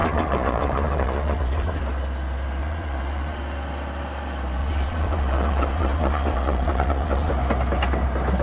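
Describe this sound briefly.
Komatsu PC88 excavator's diesel engine running steadily with its hydraulics working as the boom and arm move.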